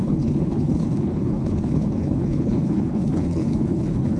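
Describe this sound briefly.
Steady low drone of an airliner cabin at cruise altitude: engine and airflow noise, unchanging in level.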